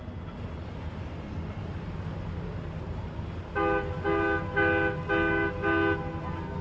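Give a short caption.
Boat horn sounding five short blasts in quick succession, each a chord of several tones, over a steady low background rumble.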